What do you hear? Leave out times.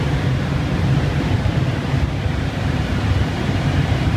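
Class 31 locomotive's English Electric 12SVT V12 diesel idling.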